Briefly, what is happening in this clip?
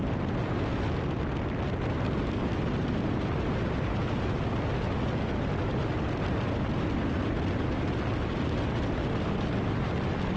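Aeroprakt A22 LS light sport aircraft's engine and propeller running at takeoff power, mixed with wind rush over the camera, as the plane rolls down the runway and climbs out.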